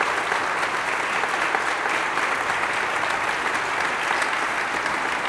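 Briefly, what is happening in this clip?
Audience and orchestra applauding steadily.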